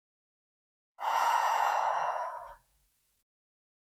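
A woman's long, audible exhale, lasting about a second and a half and starting suddenly, breathed out on the effort of pulling a dumbbell back up over her chest in a pullover.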